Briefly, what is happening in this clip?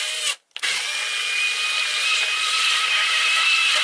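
Cuisinart Smart Stick immersion blender running in a stainless steel cup, puréeing mushy canned hot peppers into sauce. It runs briefly, stops for a moment.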